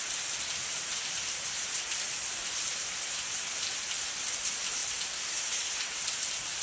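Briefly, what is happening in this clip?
Steady rain falling: a constant hiss of rain on surfaces, with individual drops ticking through it.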